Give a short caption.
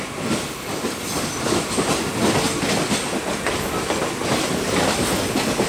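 Train wheels clattering over rail joints and points in a fast, irregular clickety-clack, heard from the open doorway of the moving train. High wheel squeals come in now and then.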